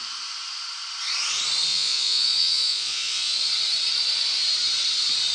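Toy quadcopter's small electric motors and propellers whining. About a second in, the whine rises in pitch and gets louder as the drone spins up and lifts off, then holds a steady high whine while it flies.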